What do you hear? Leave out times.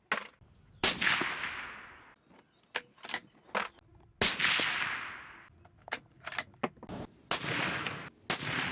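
Suppressed .308 Winchester Ruger American bolt-action rifle firing.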